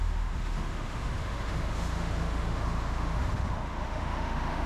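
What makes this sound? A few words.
car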